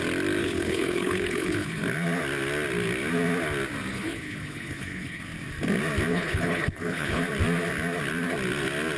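Quad (ATV) engine heard from the rider's helmet, revving up and down as the rider works the throttle around the track, its pitch rising and falling. Past the middle it gets louder, with a few low thumps as the quad crosses a row of dirt bumps.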